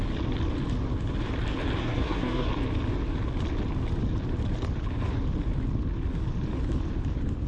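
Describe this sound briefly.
Wind rushing over an action camera's microphone on a moving mountain bike, mixed with the bike rattling and knocking over rough trail.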